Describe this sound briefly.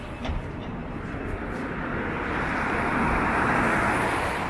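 Steady city street traffic, with a vehicle passing close by.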